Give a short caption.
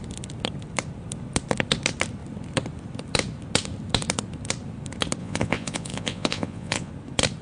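Open fire crackling steadily, with frequent irregular sharp pops over a faint low hiss.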